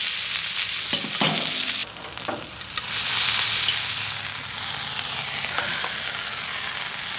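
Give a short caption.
Thick ribeye searing on a hot soapstone slab, its fat and juices sizzling steadily.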